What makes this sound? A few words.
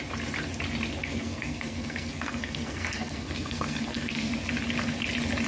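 frying food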